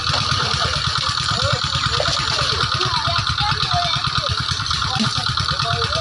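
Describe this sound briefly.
A small engine running steadily with a fast, even pulse, under scattered distant voices of people talking.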